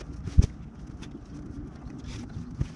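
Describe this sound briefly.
Scattered light knocks, taps and rustling from hands working in a fibreglass RV shower stall.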